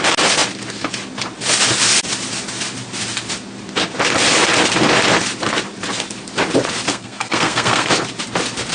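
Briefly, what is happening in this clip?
Thin plastic produce bags crinkling and rustling in irregular bursts as groceries are lifted out of a reusable shopping bag and set down on a table.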